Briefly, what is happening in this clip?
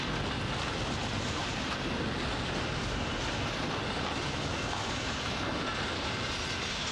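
Freight train of double-stack container well cars rolling past close by, a steady rumble with the clickety-clack of wheels over the rails.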